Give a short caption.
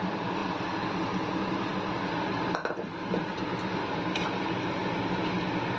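A steel ladle scooping cooked kidney beans and clinking against metal cookware.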